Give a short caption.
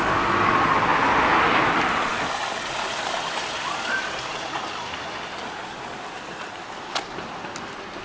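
A car's engine and tyres on a street, its engine pitch rising and falling.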